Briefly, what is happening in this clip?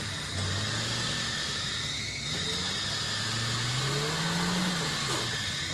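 Suzuki SJ-series 4x4's engine revving up and down several times as it drives through deep mud and water.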